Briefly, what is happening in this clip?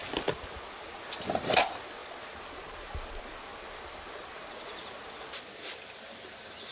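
Outdoor camp ambience with a few sharp crackles from a wood fire's smouldering embers.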